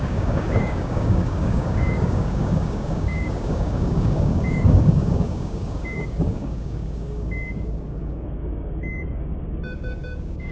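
Heart-monitor beeps, one short high beep a little over once a second, slowly spacing out, over a steady low rumble like thunder. Near the end a few brief higher beeps of several pitches sound together.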